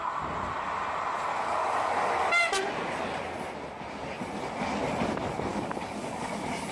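RENFE passenger train passing close along a station platform, a steady rush of wheels on rail that builds as it draws level, with one short horn toot about two and a half seconds in.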